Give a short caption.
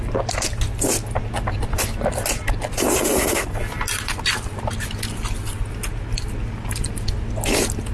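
Close-miked eating of mipi rice-skin noodles in sesame sauce: wet chewing and mouth clicks throughout.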